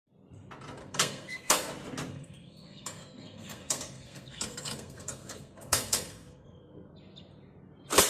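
Metal security grille door being worked by hand: its barrel bolt, lock and door knob giving a run of sharp metal clicks and clanks, the loudest near the end.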